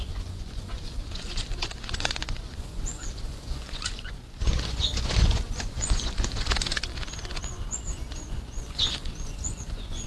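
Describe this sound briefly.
Pale-legged hornero (casaca-de-couro-amarelo) bathing in a shallow water basin.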